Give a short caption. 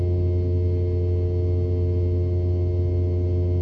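Steady drone of a Boeing 717-200 airliner: a loud, deep hum with several steady tones above it, unchanging throughout.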